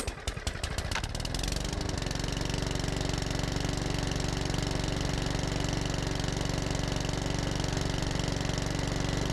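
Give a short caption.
Mountfield 414 lawnmower's four-stroke engine pull-started.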